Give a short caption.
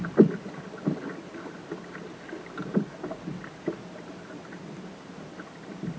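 Water slapping and gurgling against the hull of a small sailing dinghy under way.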